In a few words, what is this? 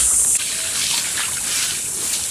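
broom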